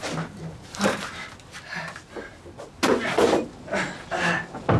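A man's wordless vocal sounds in short broken bursts, gasps and sobbing or pained breaths, loudest about three seconds in, with a brief sharp sound just before the end.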